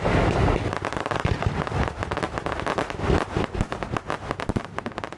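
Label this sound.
firecracker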